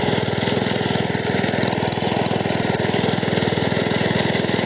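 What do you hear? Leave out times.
Small single-cylinder four-stroke engine of a self-propelled cylinder lawnmower, still cold, on its first runs with a newly fitted carburettor whose idle has not yet been set.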